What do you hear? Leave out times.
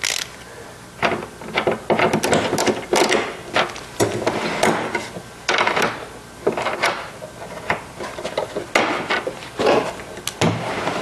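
Hand screwdriver and small metal parts being worked as a lock arm is screwed onto a door handle's lock cylinder: irregular clicks, scrapes and knocks.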